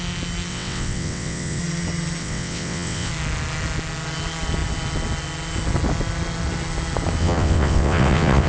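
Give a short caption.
Quadcopter's electric motors and propellers humming steadily, the pitch shifting a few times as the motor speeds change.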